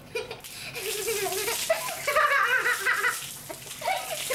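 A young girl laughing and giggling.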